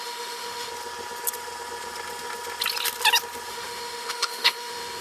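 A small bit twisted by hand scrapes and picks cured tank sealant out of rivet holes in an aluminium rudder skin. There are a few short scratchy squeaks, bunched around two and a half seconds in and again near the end, over a faint steady hum.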